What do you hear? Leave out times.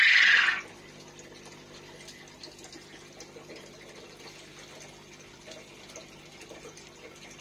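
Aquarium filter setup running.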